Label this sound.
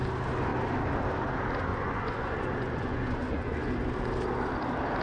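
road traffic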